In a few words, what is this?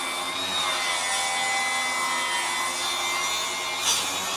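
table saw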